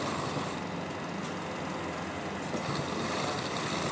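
Black straight-stitch sewing machine running steadily, stitching through denim for a pair of jeans.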